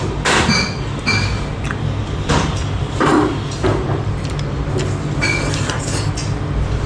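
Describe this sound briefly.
Eating at the table.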